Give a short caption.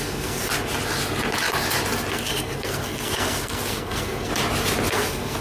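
Cardboard box flaps rustling and being handled, with hard plastic washing-machine stand cups clicking and knocking as they are taken out and set down on a hard tabletop.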